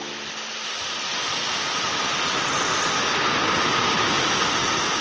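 Sea surf: a wave breaking and washing up the sand beach, swelling over a couple of seconds and then fading away.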